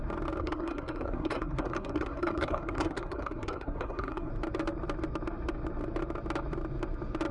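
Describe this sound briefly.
Junior banger race car's engine under racing load.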